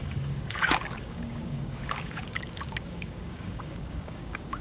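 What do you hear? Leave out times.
Shallow seawater sloshing and splashing as people wade and dip their hands and a basin, with a few sharp splashes and clicks, over a steady low rumble.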